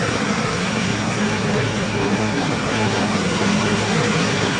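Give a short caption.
Military transport helicopter running on the ground with its rotor turning.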